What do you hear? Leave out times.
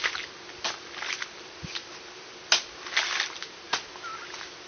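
Hoe blade chopping and scraping into wet mud and shallow water.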